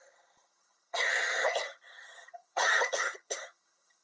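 A woman coughing, a sick person's cough: one long coughing burst about a second in, then two shorter coughs near the end.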